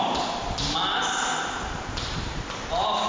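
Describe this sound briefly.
A man's voice talking in a lecture.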